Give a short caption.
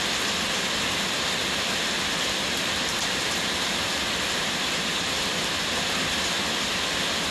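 Heavy rain falling steadily, an even hiss with a few faint drop taps.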